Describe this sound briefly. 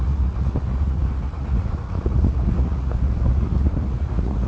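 Wind buffeting the microphone: a loud, fluttering low rumble with no steady pitch.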